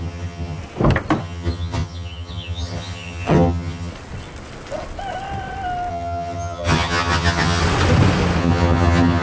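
Ambulance rear doors shut with a heavy thud, after a couple of lighter knocks, while birds chirp. About six and a half seconds in, the ambulance's engine starts and keeps running with a low steady hum.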